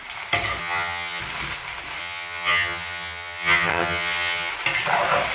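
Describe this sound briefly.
Onion and chilacayote squash frying in hot oil in a cazuela with a steady sizzle.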